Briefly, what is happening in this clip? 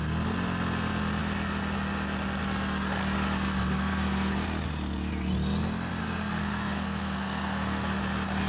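Bosch SDS-Plus rotary hammer drilling test holes into a concrete footer, the bit hammering and chattering on buried rebar. Underneath it, the Predator 2000 inverter generator powering the drill runs with a steady engine hum.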